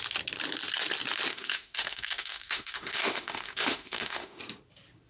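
Foil trading-card pack being torn open and crinkled by hand: dense crackling with a few sharp, louder rips, stopping about four and a half seconds in.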